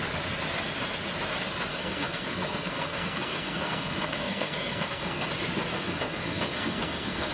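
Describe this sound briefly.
Steam locomotive whistle sounding two blasts.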